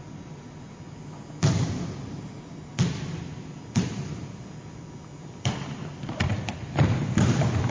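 A volleyball being hit and bouncing on a hardwood gym floor: about six sharp smacks at irregular intervals, the last few close together near the end, each echoing in the large hall.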